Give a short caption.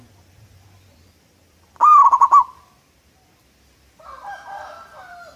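Local zebra dove (perkutut) cooing.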